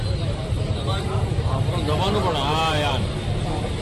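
Indistinct voices of a small outdoor gathering over a loud, constant low rumble. About two seconds in, one voice stands out, rising and falling for about a second.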